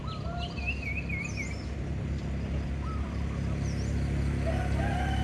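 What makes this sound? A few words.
rooster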